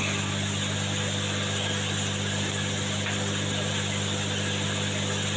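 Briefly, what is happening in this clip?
Steady low mechanical hum with a faint hiss from running aquarium pumps and filters.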